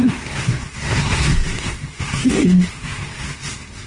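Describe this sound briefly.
Packing paper and wrapping rustling and crinkling as hands dig through a cardboard parcel.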